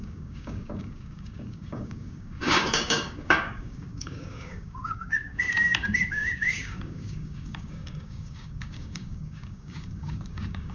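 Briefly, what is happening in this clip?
Hand tools and parts worked on a Husqvarna 455 Rancher chainsaw on a metal workbench.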